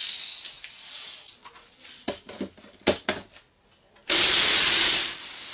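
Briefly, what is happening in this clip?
Black peppercorns rattling into the cup of an electric spice grinder, a few clicks as the cup is fitted onto the base.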